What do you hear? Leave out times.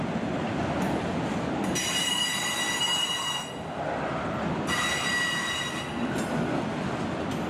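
Freight train cars rolling past: a steady rumble and rattle of steel wheels on rail.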